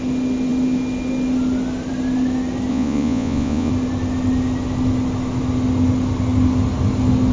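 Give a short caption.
Siemens S200 light rail vehicle running, heard from inside the car: a steady hum throughout.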